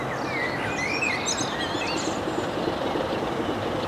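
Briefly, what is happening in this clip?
Diesel locomotive engine running at a distance.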